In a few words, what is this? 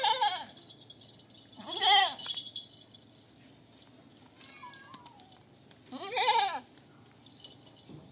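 goat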